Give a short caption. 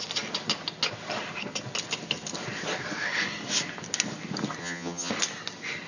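A dog playing rough with a plush toy and a person's hand: a run of irregular small clicks and rustles.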